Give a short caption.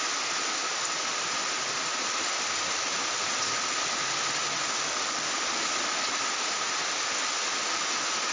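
Heavy rain falling steadily on clay-tile roofs, an even, unbroken rush of water with a steady high-pitched ring running through it.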